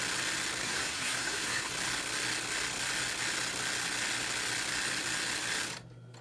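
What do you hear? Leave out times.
Industrial sewing machine stitching fast in free-motion embroidery on cotton cloth held in a hoop.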